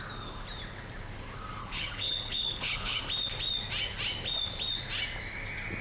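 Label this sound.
songbird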